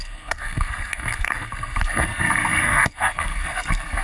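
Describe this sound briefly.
Rushing airflow of a paraglider in flight buffeting the camera's microphone, gusty and uneven, with scattered sharp knocks.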